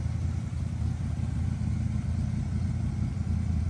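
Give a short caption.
1966 Corvette's 396 big-block V8 idling steadily.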